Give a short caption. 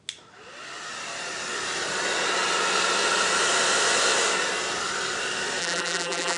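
Hair dryer on low fan with cool air, blowing poured acrylic paint out into a bloom.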